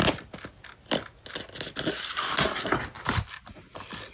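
Pages of a picture book being turned and handled: a short rustle at the start, then faint scattered paper rustles and taps, the sharpest about two and a half seconds in.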